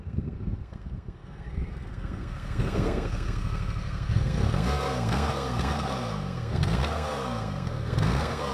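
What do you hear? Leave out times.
Harley-Davidson Sportster S's 1250 cc V-twin through a loud exhaust.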